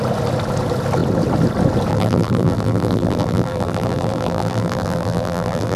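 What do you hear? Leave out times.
Outboard motor on an inflatable PVC boat running steadily, with water washing past the hull.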